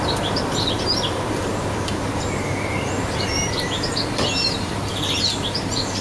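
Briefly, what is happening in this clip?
Small songbirds chirping and twittering over and over with short high calls, over a steady low hum.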